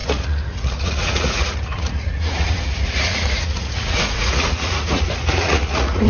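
Rustling and crinkling of packing material as unpacked glass vases are handled, over a steady low rumble.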